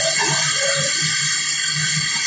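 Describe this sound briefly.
Ground beef sizzling in a cast iron skillet as it browns, a steady hiss while it is stirred with a spatula.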